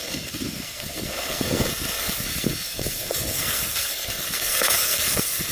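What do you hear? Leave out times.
Skis sliding and scraping over packed snow with a steady hiss of wind on the microphone, broken by a few short knocks.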